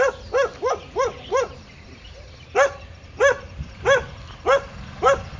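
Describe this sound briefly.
Feral puppies barking in short, high-pitched yaps, coming in bursts of two to six barks with pauses between.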